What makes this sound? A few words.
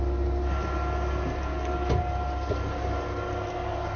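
machinery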